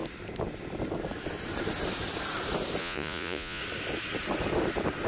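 Thunderstorm wind blowing hard across the microphone: a continuous rushing noise that swells and dips in gusts.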